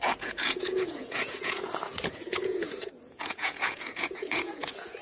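A blade chopping and scraping through raw foli (bronze featherback) fish on a wooden block, cutting it into pieces: a quick, irregular run of sharp cutting clicks. A dove coos in the background, twice.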